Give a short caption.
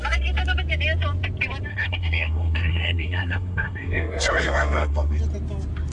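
Low, steady rumble of a car driving, heard from inside the cabin.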